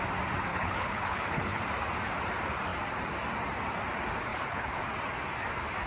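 Steady outdoor rushing noise, with one faint low thump about a second in.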